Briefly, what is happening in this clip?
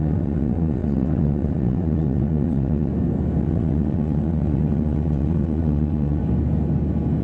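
Steady cabin noise inside a Boeing 737-800 climbing out after takeoff: its CFM56-7B turbofan engines at climb power, a loud even low rumble with faint steady tones above it.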